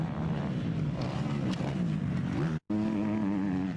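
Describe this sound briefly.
Several motocross motorcycle engines racing on a dirt track, revving hard with pitch rising and falling again and again as the riders accelerate and shift.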